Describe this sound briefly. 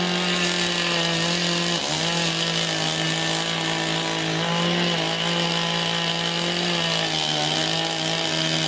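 Petrol two-stroke chainsaw running at high revs while sawing through a log, its pitch dipping and wavering as it takes the load.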